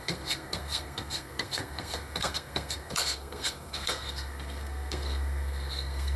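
A plastic scraper card spreading white glue over chipboard: a run of light scrapes and clicks as the card drags and taps across the board, with three sharper clicks about halfway through. A low steady hum grows in the last couple of seconds.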